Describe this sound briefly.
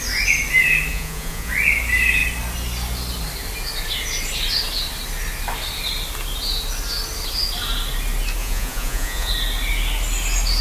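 Dawn chorus: several songbirds singing over one another in short chirps and phrases, with a steady low rumble underneath.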